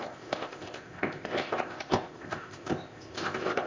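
Quick, irregular clicks, knocks and clinks of things being handled on a hard kitchen worktop, stopping abruptly at the end.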